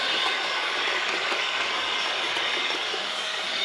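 OO gauge model train running past: the coaches' wheels rolling over the track with a steady whirring hiss and a faint motor whine, and a low hum joining about three seconds in.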